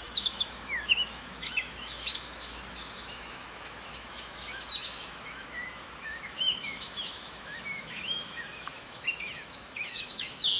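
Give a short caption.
Dawn-chorus-like mix of many songbirds singing at once, with overlapping quick chirps, trills and whistles all through, over a faint low background hum.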